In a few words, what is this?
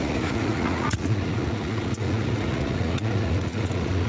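fire truck engine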